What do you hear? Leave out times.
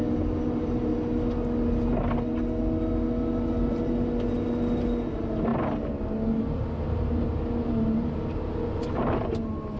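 Caterpillar 930M wheel loader's diesel engine running steadily under load while it pushes snow.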